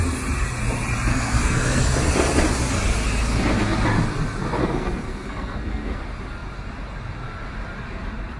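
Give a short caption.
Passing city street traffic, cars and a bus.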